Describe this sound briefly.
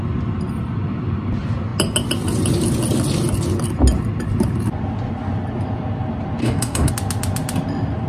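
Cooking preparation sounds: metal spoons clicking and knocking against glass mixing bowls.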